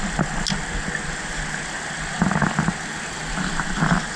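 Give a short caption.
Scattered light clicks and knocks of fishing gear being handled in a plastic kayak.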